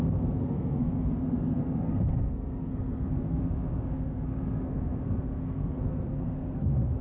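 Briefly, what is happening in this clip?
Cab noise of a pickup cruising on the highway: the 3.0 L Duramax inline-six diesel running steadily under road and tyre noise, with a steady low drone, while it is in an active exhaust-filter (DPF) regeneration.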